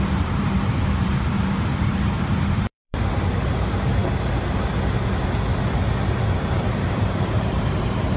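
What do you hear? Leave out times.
Steady rushing noise and low drone inside an aircraft cockpit in flight: airflow and engine noise, with a steady low hum.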